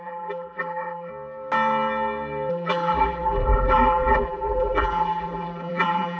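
A bell struck about once a second, each stroke ringing on into the next, the first few strokes softer. A low drone joins about halfway through.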